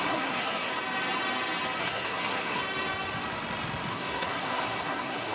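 Tractor horn held on one long note that fades out about half a second in, followed by the steady noise of a tractor engine and traffic in the street.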